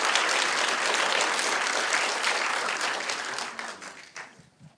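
Audience applauding, the clapping thinning out and fading away over the last second or two.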